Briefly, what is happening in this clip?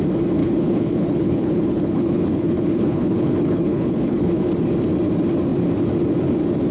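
Boeing 737-800's CFM56-7B turbofan engines at takeoff thrust, heard inside the passenger cabin as a steady, even drone through the takeoff roll, liftoff and initial climb.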